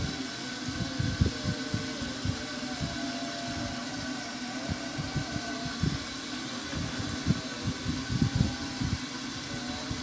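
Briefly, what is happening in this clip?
Flour-coated chicken pieces deep-frying in a wok of hot oil: a steady sizzle, with irregular soft low thumps throughout.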